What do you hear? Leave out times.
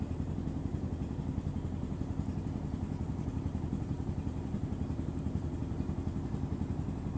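A small engine idling steadily, with an even, fast pulse.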